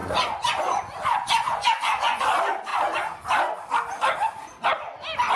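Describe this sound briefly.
Several dogs barking in kennels, a dense overlapping run of barks with hardly a gap.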